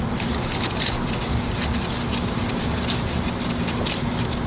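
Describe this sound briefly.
Light metallic clicks and taps as a starter mounting bolt is threaded in by hand.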